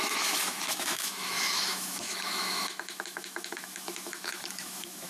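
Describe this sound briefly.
Handling noise as a watch and its cardboard box are set down on a wooden desk: a rustle and scrape.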